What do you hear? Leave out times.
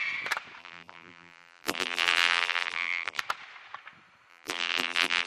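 Daytime fireworks.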